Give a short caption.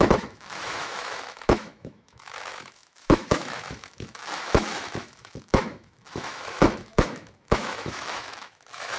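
Aerial fireworks bursting in the sky.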